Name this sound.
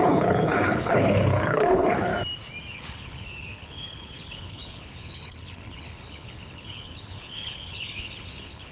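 lion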